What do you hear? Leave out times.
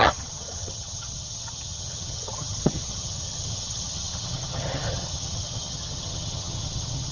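A chocolate Labrador panting in the heat.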